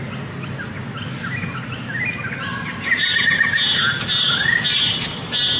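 Bird chirping: a run of short rising chirps, then about five loud, harsh calls in quick succession.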